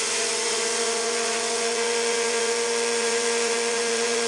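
Countertop food blender running at a steady speed, grinding crushed gold-bearing quartz ore to powder. Its motor makes a steady whine over a dense, even gritty noise.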